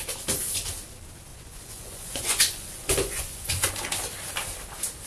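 Clear plastic record sleeve crinkling and rustling in a series of short bursts as an LP jacket is handled and slid into it, with a dull thump about two and a half seconds in.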